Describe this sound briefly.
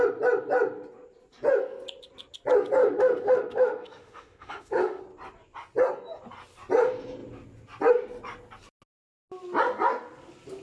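Dogs barking repeatedly.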